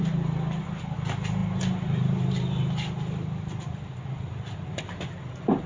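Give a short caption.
A car wheel and tyre being handled and fitted onto a raised van's hub.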